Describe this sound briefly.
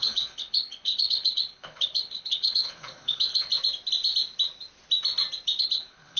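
Female European goldfinch giving its rapid 'pat-pat' call.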